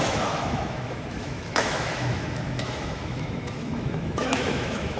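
Badminton rackets hitting a shuttlecock during a rally: several sharp smacks a second or more apart, three of them loud, each ringing on briefly in a large echoing hall.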